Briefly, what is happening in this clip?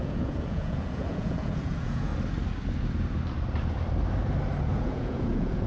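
Street traffic with voices of passersby.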